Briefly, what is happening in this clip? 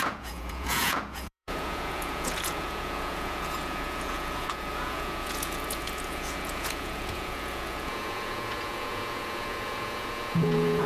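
Kitchen knife slicing a lotus root into rounds on a wooden cutting board.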